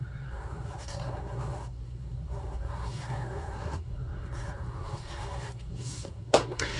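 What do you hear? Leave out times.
Felt-tip marker scratching faintly on paper in a series of short strokes with brief pauses, as stripes are drawn, over a low steady hum.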